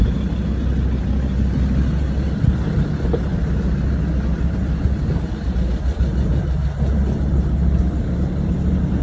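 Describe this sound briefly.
Off-road 4x4's engine running steadily at low revs on a slow crawl over a rough gravel track, heard from inside the vehicle as a low continuous hum, with a few light knocks.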